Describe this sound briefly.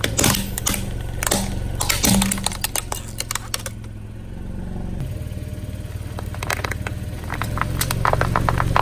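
Car engine running slowly under a steady hum while a tire rolls over and crushes crunchy items.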